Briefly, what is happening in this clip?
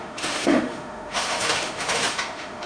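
A kitchen drawer is pulled open and things are handled in and around it.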